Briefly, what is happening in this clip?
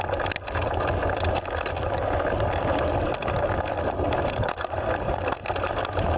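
Mountain bike riding down a dry, dusty dirt singletrack: a steady rumble of tyres and rushing air, broken by frequent clicks and rattles of the bike jolting over bumps.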